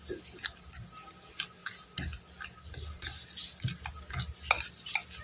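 Fork mashing overripe peeled bananas in a glass bowl: faint, irregular squishing with light clicks scattered throughout.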